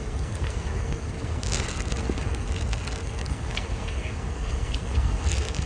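Wind and riding noise on a phone microphone while cycling: a steady low rumble with faint scattered clicks and a brief hiss about one and a half seconds in.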